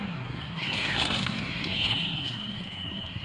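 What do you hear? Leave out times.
Cloth rustling and crackling over a steady low hum.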